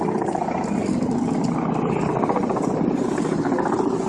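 A boat's engine running steadily under way, an even, pulsing rumble mixed with wind and water noise.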